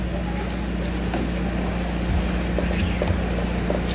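Steady low hum under a faint even background noise, with a few faint scattered knocks.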